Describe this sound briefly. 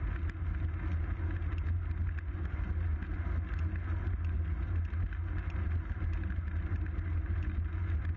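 Wind buffeting the microphone of a seat-post-mounted GoPro Hero 2 on a moving road bicycle, a loud, steady, deep rumble, mixed with tyre and road noise and small rattling clicks from the mount.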